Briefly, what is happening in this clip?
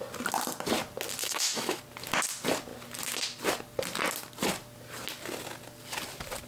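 Fluffy slime being squeezed, stretched and folded by hand.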